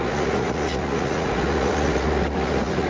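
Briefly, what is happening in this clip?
Road noise heard from inside a moving car: tyres hissing on wet pavement over a low engine and road rumble, growing slightly louder, with a couple of faint clicks.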